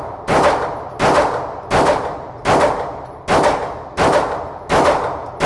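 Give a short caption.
Glock 17 Gen5 9mm pistol fired unsuppressed in steady slow fire.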